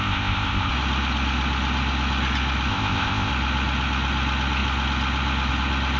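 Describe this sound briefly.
An engine idling steadily, with an even, unchanging tone.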